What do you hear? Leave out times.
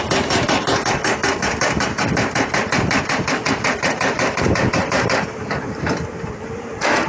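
Hydraulic rock breaker on a Volvo excavator hammering on rock in long runs of rapid, evenly spaced blows. It stops several times, and in the pauses the excavator's diesel engine can be heard running steadily.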